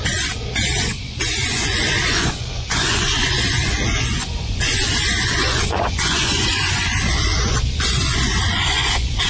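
Aerosol spray can of SEM Flexible Coating hissing in a run of sprays, with short breaks every second or so as the nozzle is let off.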